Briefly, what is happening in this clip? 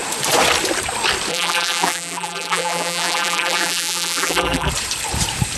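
African elephants drinking at a concrete trough, water splashing and sloshing as their trunks draw up and throw water, in repeated short splashes.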